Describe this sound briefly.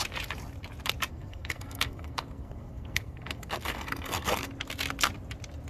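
Clear plastic transfer film crinkling and crackling in irregular bursts as hands handle it and peel it back from a vinyl decal, over a steady low hum.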